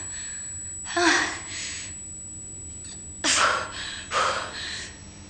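A woman gasping and breathing heavily: about five sharp, breathy gasps with short pauses between them.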